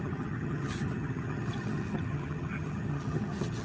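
Steady low background hum and rumble, with a faint click about a second in.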